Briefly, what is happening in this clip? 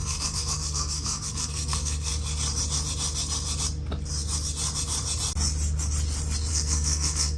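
A small stiff brush scrubbing a rusty perforated metal grille from a radio cassette player, wet with cleaning solution, in quick back-and-forth strokes with a few short pauses.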